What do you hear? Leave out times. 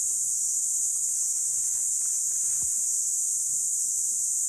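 Steady, loud, high-pitched drone of forest insects.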